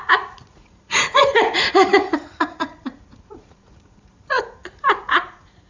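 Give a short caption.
A woman laughing hysterically in short breathy bursts, on and off, with pauses between the fits.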